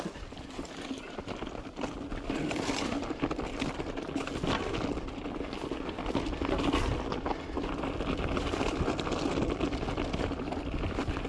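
Mountain bike riding down a rocky, loose-gravel trail: tyres crunching over stones and the bike rattling, with frequent small knocks and a steady hum underneath.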